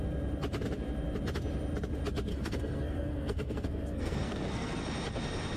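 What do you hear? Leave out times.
Rapid gunfire from rifles and machine guns, in irregular bursts and single shots, fired from the open door of a helicopter over the steady drone of its engine and rotor.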